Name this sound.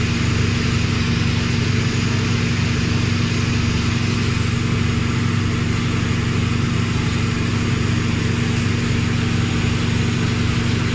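rooster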